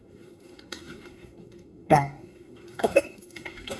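A person coughing twice, sharply, about two and three seconds in, with a faint click about a second in.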